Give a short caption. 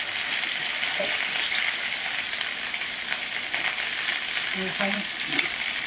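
Chicken skin and a chipotle-marinated chicken thigh frying in shallow oil in a grill pan: a steady sizzle, with a couple of faint clicks as metal tongs move the pieces.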